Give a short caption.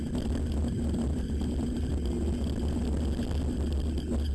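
Wind rushing over the camera microphone and the chatter and rattle of a mountain bike riding fast down a bumpy dirt downhill trail.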